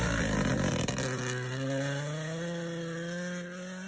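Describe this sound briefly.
Rally car engine at full throttle on a gravel stage, its pitch climbing steadily as it accelerates.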